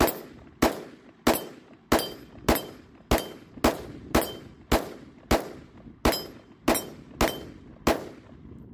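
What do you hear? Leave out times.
AR-15 semi-automatic rifle fired about twenty times. A few spaced shots come first.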